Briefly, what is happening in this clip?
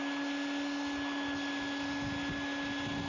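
Bee vacuum running steadily, its motor giving a constant whine as it sucks swarming honeybees off an apple-tree branch through a corrugated hose, with occasional low bumps.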